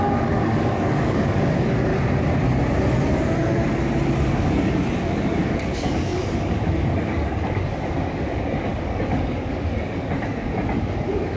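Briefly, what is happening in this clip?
Freight train of diesel locomotives passing close by.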